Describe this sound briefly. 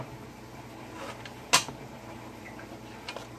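A spoon knocking and scraping against a frying pan while stirring meat.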